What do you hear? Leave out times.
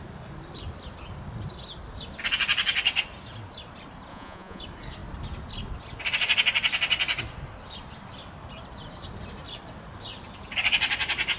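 Eurasian magpie chattering.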